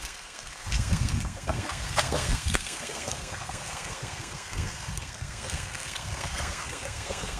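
Wind buffeting the microphone as a gusty low rumble, over small waves lapping at the shoreline. Several short splashes come between about a half and three seconds in, as hands go into the shallow water and feet wade through it.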